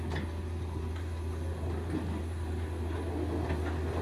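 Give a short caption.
Komatsu PC200 excavator's diesel engine running steadily under hydraulic load as it digs, with a few sharp knocks of rock against the bucket.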